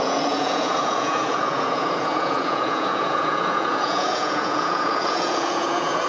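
Radio-controlled model trucks and machines running: a steady whine over an even mechanical noise.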